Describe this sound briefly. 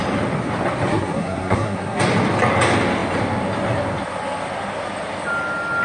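Komatsu PC200 hydraulic excavator running and working, a steady mechanical din with a few sharp knocks.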